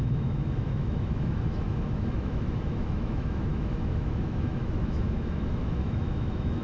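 Cockpit noise of a Boeing 737-800 taxiing on its CFM56-7B engines at idle: a steady rumble with a faint, steady high tone above it.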